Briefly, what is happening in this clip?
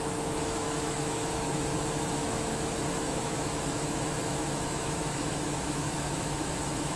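SCR Comp SCR50M enclosed rotary screw air compressor running.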